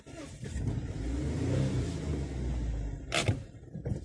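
A car passing close by: a low engine-and-tyre rumble that swells to a peak around two seconds in and then fades away. Two sharp loud clicks come near the end.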